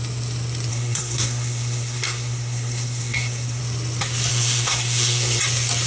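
Ginger-garlic paste frying with onions in oil in a stainless steel pressure cooker, sizzling as a metal spatula stirs and scrapes against the pot with scattered clicks. The sizzle grows louder about four and a half seconds in as the paste is worked into the hot oil.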